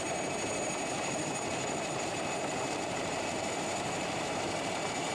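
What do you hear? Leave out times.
PZL Mi-2 helicopter's twin turboshaft engines and rotors running steadily and loudly with a high turbine whine, as it hovers low and descends to land.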